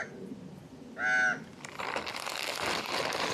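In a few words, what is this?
bird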